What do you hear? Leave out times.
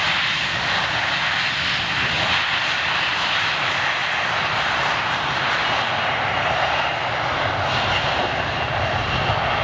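Jet airliner's turbofan engines spooling up for takeoff.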